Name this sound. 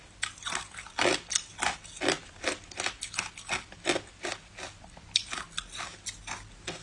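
ice crunching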